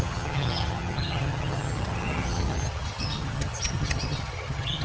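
Birds chirping in short calls, over a steady low hum that cuts off suddenly about three seconds in.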